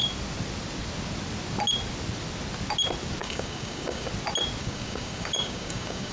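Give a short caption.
Icare handheld rebound tonometer taking six eye-pressure readings.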